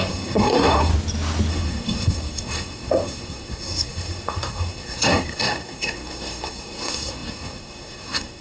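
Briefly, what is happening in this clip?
A power tool runs steadily with a hum and a rubbing hiss while the cork on a clarinet joint's tenon is fitted to size.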